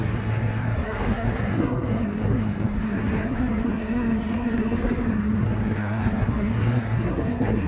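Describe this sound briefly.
An engine running steadily over a heavy rumble, its pitch sagging and picking up slightly several times.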